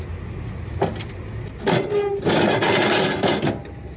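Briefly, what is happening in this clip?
Aluminium folding wheelchair ramp being folded and handled: repeated metal clanks, clicks and scraping as the sections close together.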